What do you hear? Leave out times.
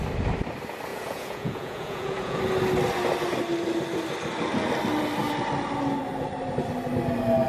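Tobu 30000 series electric multiple unit running past on the Tobu Tojo Line. Its wheels clatter over rail joints.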